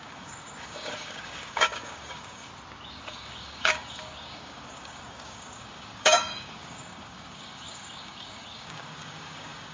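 Three sharp metallic clinks about two seconds apart, the last ringing briefly: a wire grill grate being settled over campfire coals and a black steel frying pan set down on it. Birds chirp faintly in the background.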